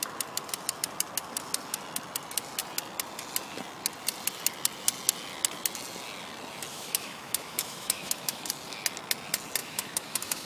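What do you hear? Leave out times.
The geared K'nex-motor drive and paddle wheels of a homemade RC paddle boat running.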